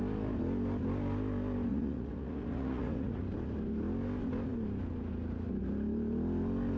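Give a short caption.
The Can-Am Outlander XMR 1000R's 976cc Rotax V-twin engine running under load, its pitch rising and falling again and again with the throttle.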